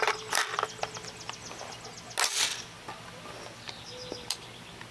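16-inch AR-15-style rifle being readied to fire: a few sharp metallic clicks and clacks from its magazine and action, the loudest about two and a half seconds in, then a single sharp click near the end.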